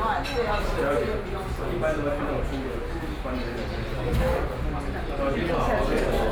三星蔥牛肉麵館, Jiaoxi Township - In the restaurant
In the restaurant, Traffic Sound
Sony PCM D50+ Soundman OKM II
21 July 2014, ~20:00